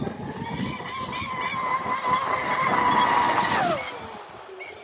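RC speedboat's 1650 kV TP 4090 brushless motor whining at high speed, over the rush of the hull and its spray. The whine climbs about a second in, holds, then drops steeply in pitch near four seconds and fades.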